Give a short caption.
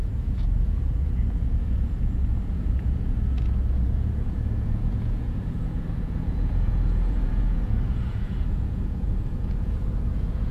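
A car driving, with a steady low rumble of engine and tyre noise.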